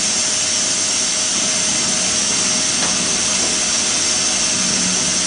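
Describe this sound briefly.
Aluminium pressure cooker hissing steadily as steam escapes from its pressure valve while the pot is held at cooking pressure, with a faint steady tone running through the hiss.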